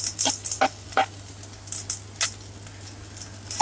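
Ginger sizzling in hot oil with cumin in a nonstick kadhai, while a spatula stirs it in short scraping strokes against the pan. The sizzle is loudest at the start and rises again near the end.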